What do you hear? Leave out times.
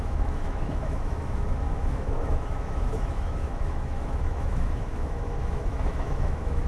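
An East Midlands Railway HST running at speed: the class 43 power car's Paxman VP185 diesel engine running, with wheels on the rails, under a steady heavy low rumble.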